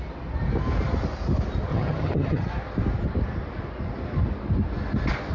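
Riding inside a moving Disney Skyliner gondola cabin: a steady low rumble with small knocks and rattles scattered through it, the strongest about two and five seconds in.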